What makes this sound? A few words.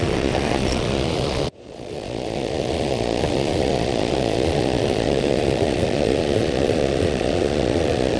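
dam spillway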